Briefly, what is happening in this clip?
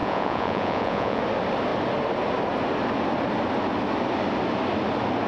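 RS-25 liquid-hydrogen/liquid-oxygen rocket engine in a static test fire: a steady, unbroken rush of noise that holds the same level throughout.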